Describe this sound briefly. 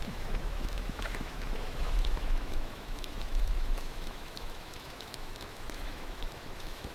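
Campfire coals crackling and food sizzling on a wire grill over them: a steady hiss with many small sharp pops scattered through it.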